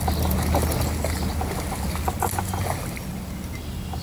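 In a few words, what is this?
fish splash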